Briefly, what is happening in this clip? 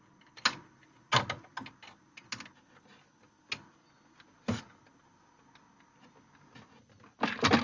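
Irregular light clicks and taps of hands and a screw being worked inside a Bambu Lab X1C 3D printer's enclosure near the toolhead, as a part is unscrewed.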